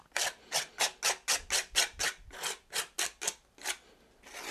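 Palette knife scraping acrylic paint across a stencil in quick short strokes, about four a second. The strokes stop just before the end, then one longer, softer scrape follows.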